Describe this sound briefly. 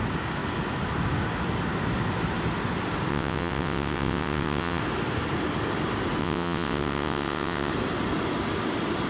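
Boeing 777-300 airliner's Rolls-Royce Trent 892 jet engines running. First the jet noise of the rollout after touchdown eases a little.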